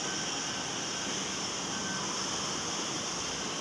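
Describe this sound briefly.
Engine lathe running and cutting metal: a loud, steady machine noise with a high hiss, and a few short faint whistle tones.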